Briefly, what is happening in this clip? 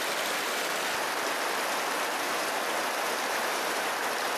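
Rushing water of a mountain stream, a steady noise.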